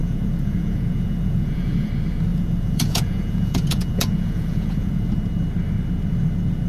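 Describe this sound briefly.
Mercedes E320 CDI diesel cranking on its starter in −26 °C cold, with dashboard warning beeps.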